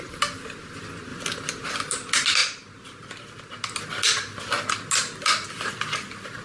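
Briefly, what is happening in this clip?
Clear plastic bottle and snap-together plastic kit parts being handled: irregular clicks, taps and crinkles.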